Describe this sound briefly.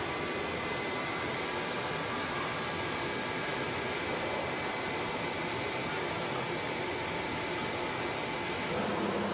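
Steady noise of factory machinery running in a molded wood pallet plant, with faint steady whining tones over a broad rumble.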